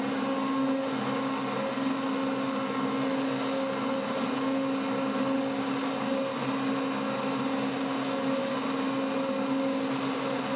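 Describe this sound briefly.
Handheld stick blender running steadily in thick cream-soap batter, with a steady motor hum, mixing the oils and lye toward trace.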